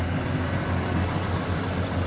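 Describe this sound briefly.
DR3100 diesel multiple unit pulling away and running past close by, its underfloor diesel engines running steadily under power over wheel-on-rail noise.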